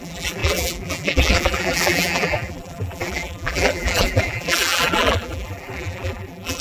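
Handling noise from a VHS cassette in its cardboard sleeve: scattered clicks and knocks of the plastic tape and the card being turned over, then a short scraping slide a little over four and a half seconds in as the cassette comes out of the sleeve.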